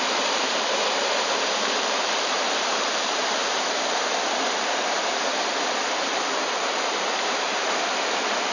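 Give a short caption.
Mitaru Gongen Falls, a narrow waterfall, pouring into its rock plunge pool: a steady, even rush of falling water.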